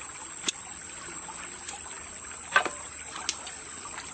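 A knife cutting and splitting green bamboo: a few sharp clicks, and one louder crack with a short ring about three seconds in. Under it, the steady trickle of a shallow stream.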